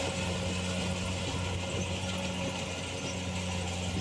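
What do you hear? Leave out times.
Kubota rice combine harvester's diesel engine running steadily up close, a loud low hum.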